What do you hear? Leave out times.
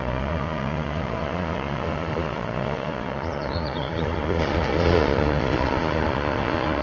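A steady mechanical rumble and hiss, of the kind that engines or traffic make.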